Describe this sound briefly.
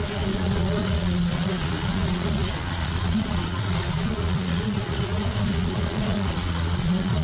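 Small petrol engine on garden power equipment running continuously at working speed, its pitch wavering slightly as the load changes.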